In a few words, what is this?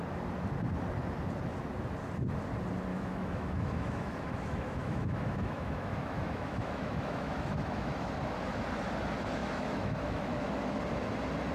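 electric train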